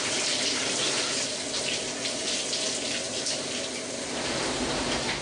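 Shower water running steadily, a continuous spraying hiss that cuts off suddenly near the end.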